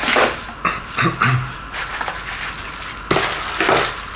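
Plastic bag and bubble wrap crinkling, with cardboard box flaps rustling, as a packaged spinning reel is handled and lifted out of its box. The sound comes in irregular bursts, the loudest crackle about four seconds in.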